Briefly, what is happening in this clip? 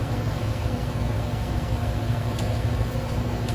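White wine being poured from a glass bottle into a stemmed wine glass, a faint trickle of liquid over a steady low hum, with a few light clicks.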